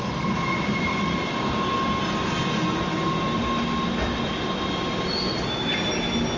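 MBTA Red Line subway train pulling into an underground station: a steady rumble with a long high-pitched squeal, and a few shorter, higher squeaks about four and a half to five and a half seconds in.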